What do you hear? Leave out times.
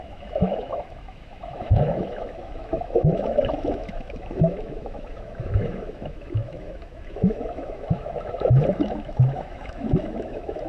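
Water heard with the camera underwater.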